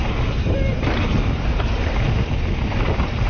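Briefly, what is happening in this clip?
Wind rushing over the microphone of a mountain bike riding down a dirt trail, a steady low buffeting rumble mixed with tyre and trail noise.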